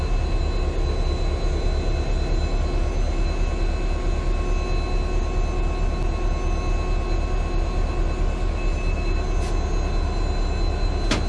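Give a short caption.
Diesel engine of a WDP4D diesel-electric locomotive (EMD 16-cylinder two-stroke) running steadily: a heavy low drone with steady whining tones over it. It dips briefly.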